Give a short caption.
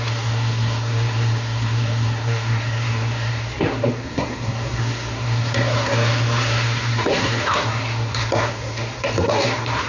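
Metal spoon stirring and scraping in an aluminium pot, knocking against its sides, while onions and tomatoes sizzle in oil.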